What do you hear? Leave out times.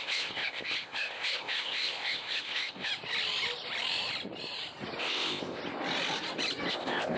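A colony of monk parakeets screeching and chattering, with many short harsh calls overlapping without a break.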